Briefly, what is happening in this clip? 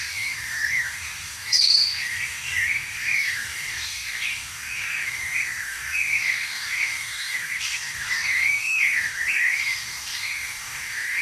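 Birds chirping continuously, a busy overlapping twitter.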